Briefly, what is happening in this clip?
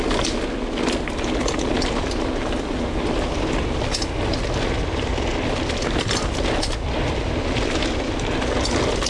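Mountain bike riding fast along a dirt track: tyres rolling over the ground while the bike rattles and clicks over bumps and stones.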